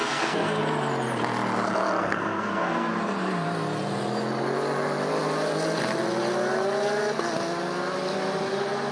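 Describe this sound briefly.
Race car engines passing at speed, their pitch rising and falling with throttle and gear changes, with more than one car heard at once at times.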